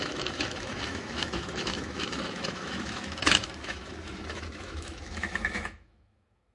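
16mm-scale model train running: a Roundhouse 0-6-0 electric loco and Peter Binnie tipper wagons clattering along the track, heard from a camera riding on one of the wagons. There is a sharp click about three and a half seconds in, and the rattle stops suddenly about six seconds in as the train comes to a halt.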